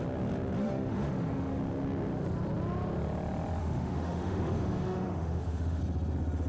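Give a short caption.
Several quad (ATV) engines revving and passing, their pitch rising and falling as the riders throttle up and ease off.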